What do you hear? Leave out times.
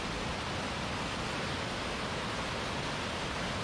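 Waterfall's water rushing steadily: an even, unbroken hiss spread from deep to high.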